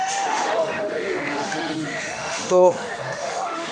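Background chatter of many people talking at once, with no single voice standing out. A man says one short word about three seconds in.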